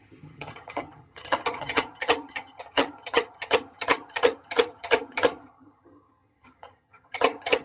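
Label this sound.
ratchet wrench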